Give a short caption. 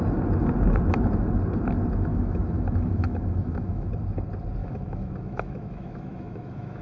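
Car driving, heard from inside the cabin.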